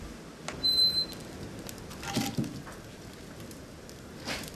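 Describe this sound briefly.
Wood fire crackling in the open firebox of a maple syrup evaporator, with scattered sharp pops and a few louder knocks of split firewood being handled.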